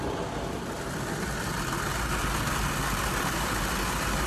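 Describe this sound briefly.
Automatic drive-through car wash heard from inside the car: brushes and water working over the body with a constant rumble.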